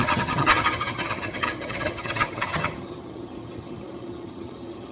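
Wooden spatula scraping and chopping ground beef in a nonstick skillet, quick strokes for about three seconds before stopping, with one more short scrape near the end.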